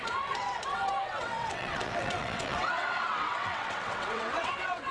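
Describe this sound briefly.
Youth basketball game on a hardwood indoor court: sneakers squeaking on the floor and the ball bouncing, over steady crowd voices echoing in the hall.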